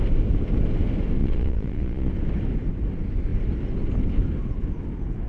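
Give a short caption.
Wind rushing over the microphone of a selfie-stick camera in paraglider flight.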